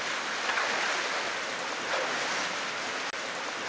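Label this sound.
paddle wheel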